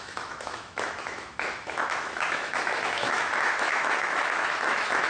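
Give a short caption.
Small audience applauding.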